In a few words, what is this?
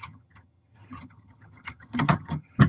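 LEGO bricks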